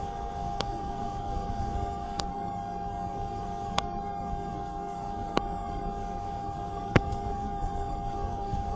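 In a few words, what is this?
hum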